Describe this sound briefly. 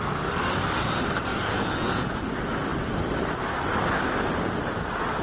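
Yamaha XSR900's inline-three engine idling steadily.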